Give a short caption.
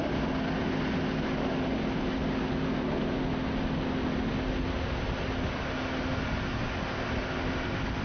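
Car driving slowly, its engine running with a steady hum along with tyre and road noise, picked up by a camera mounted on the outside of the car's roof.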